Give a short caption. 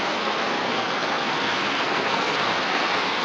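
Rain falling on a tin roof overhead, an incredibly loud, steady hiss with no let-up.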